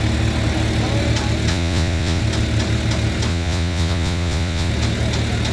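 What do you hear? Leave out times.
A heavy vehicle's diesel engine idling steadily.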